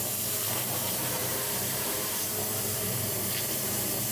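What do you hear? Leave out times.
Pressure washer blasting a high-pressure water jet onto a wooden garden table: a steady, loud spraying hiss with the machine's even low hum underneath.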